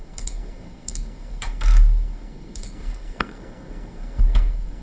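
Scattered clicks of a computer mouse and keyboard, irregularly spaced, about seven in all. Two of them, about two seconds in and near the end, are louder and come with a dull low thump.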